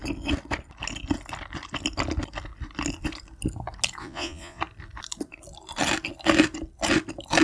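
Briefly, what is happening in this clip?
Close-miked chewing of crispy fried chicken: a steady run of crackly crunches and mouth sounds.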